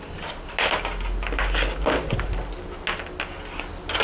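Stiff craft wire being handled on a wooden worktable: four sharp, short clicks and taps spread over a few seconds, with faint rustling between them.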